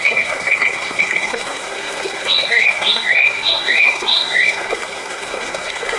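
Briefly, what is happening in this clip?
A shallow rocky river rushing over boulders in a steady hiss, with a songbird giving several short bouts of quick repeated chirps over it.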